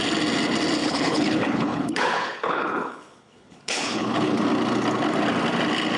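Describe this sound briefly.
Electric drill running steadily while drilling holes through plywood.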